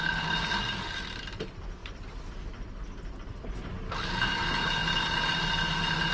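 Electric sail winch whining as it hoists the mainsail. It stops abruptly about a second in and starts again about four seconds in, over a low steady engine hum.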